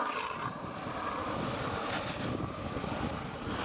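Longboard wheels rolling fast on asphalt: a steady rushing rumble with no clear rhythm.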